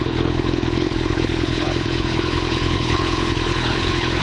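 Honda CBR929RR Fireblade's inline-four engine idling steadily, holding an even pitch with no revving.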